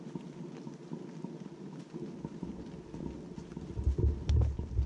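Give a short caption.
Footsteps of a walker on a wet dirt woodland path, with rain pattering steadily on the surrounding leaves.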